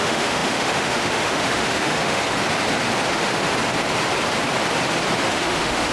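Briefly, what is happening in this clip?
A rocky brook rushing and splashing over ledges and small cascades, a steady even rush of water.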